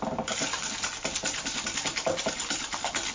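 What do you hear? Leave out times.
Wire whisk beating softened butter into brown and white sugar in a stainless steel bowl. The wires make rapid, continuous scraping and clinking against the metal.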